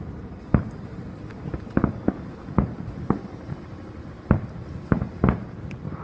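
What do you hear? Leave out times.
Fireworks going off.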